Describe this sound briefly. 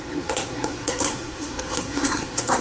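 Irregular small metallic clicks and taps of a fine screwdriver and pick against the tiny steel parts of a camera leaf shutter being taken apart by hand.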